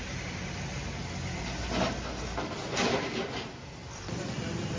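Street traffic: a motor vehicle's engine running close by, with two louder swells of noise about two and three seconds in. The low engine hum drops away about halfway through.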